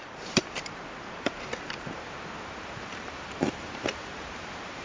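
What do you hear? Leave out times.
A small shovel digging into stony soil: about ten irregular, sharp clinks and scrapes as the blade strikes stones buried in the ground.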